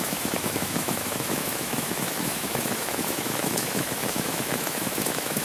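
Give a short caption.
Steady rain falling, an even hiss of many drops striking wet surfaces, unchanging throughout.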